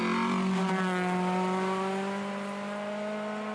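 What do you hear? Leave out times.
Rally cars on a gravel special stage driven hard past the spectators, one after another: engines held at high revs, the pitch stepping down and back up with gear changes and lift-offs.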